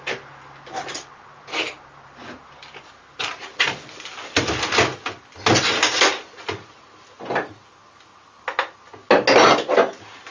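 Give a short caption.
Irregular knocks and clatters of tools being rummaged through, some sharp single clacks and some short rattling runs.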